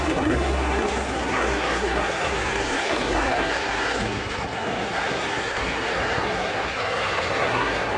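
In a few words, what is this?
turboprop airplane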